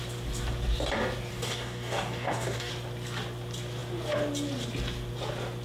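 A metal spoon clinking and scraping against a stainless steel saucepan as rice is stirred into a sauce. The knocks come irregularly, the loudest about a second in and again a little after four seconds.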